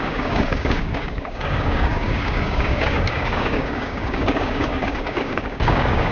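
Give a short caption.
Mountain bike ridden fast over rocky singletrack, heard through an action camera: wind rumbling on the microphone over the tyres crunching and the bike rattling on rocks and pebbles.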